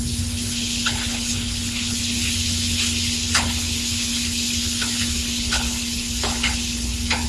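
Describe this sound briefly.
Shredded hash browns sizzling in butter on a Blackstone steel griddle, with a metal spatula scraping and tapping on the flat-top as they are pushed into a pile.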